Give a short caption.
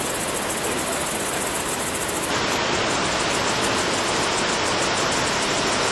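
Iguazu Falls: a loud, steady rush of heavy falling water.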